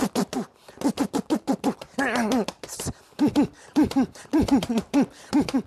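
Rapid hand strikes on a leather wall bag, several sharp slaps a second, with short voiced grunts or exhalations in time with the blows.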